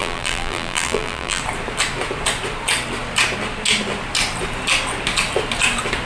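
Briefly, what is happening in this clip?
Close-miked mouth sounds of a person eating chicken liver adobo and rice by hand: wet chewing, lip smacks and finger sucking. They come as an irregular run of sharp clicks, with a louder smack now and then.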